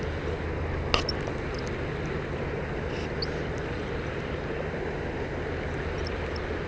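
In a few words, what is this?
outdoor ambience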